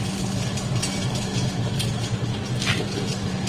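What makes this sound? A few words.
engine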